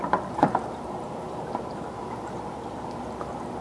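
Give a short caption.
Hang-on-back aquarium filter's return water pouring steadily into the tank, its freshly cleaned pump flowing freely, over a faint steady hum.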